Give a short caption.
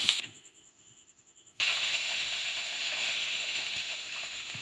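Hot oil sizzling in a steel kadai as egg fries, with a metal spatula scraping and clinking against the pan. The sizzle comes in stretches that start and stop abruptly.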